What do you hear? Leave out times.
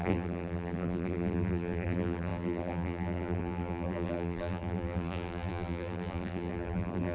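Steady machinery noise from a running automatic conveyor weighing line, a continuous hum with a few short sharp clicks scattered through it.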